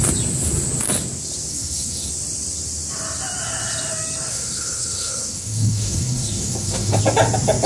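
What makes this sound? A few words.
chicken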